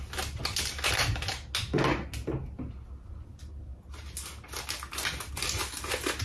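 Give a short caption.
Mochi packaging being opened and handled: a cardboard box and a clear plastic tray crinkling and crackling irregularly.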